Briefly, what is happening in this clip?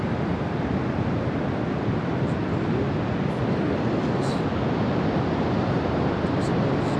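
Steady rush of wind buffeting the microphone, mixed with the wash of distant breaking surf.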